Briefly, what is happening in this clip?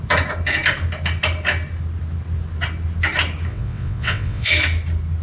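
Wrench clicking in short bursts while tightening a 13 mm nut on an exhaust pipe clamp.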